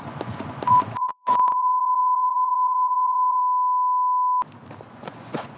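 Censor bleep: a pure, single-pitched test tone. It comes as a few short bleeps, then holds steady for about three seconds and cuts off suddenly. All other sound is blanked out while it plays.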